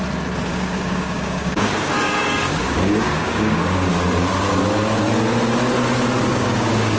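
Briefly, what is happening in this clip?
UAZ-469 off-roader's engine idling steadily.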